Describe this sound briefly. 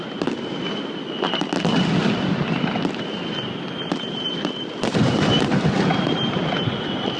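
Aerial fireworks shells bursting in a long irregular series of sharp bangs. Several spells of rumble come where many go off close together.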